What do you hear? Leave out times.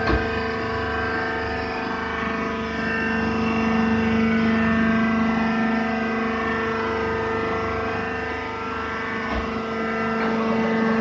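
Rice husk baler's electric motor and hydraulic pump running with a steady hum.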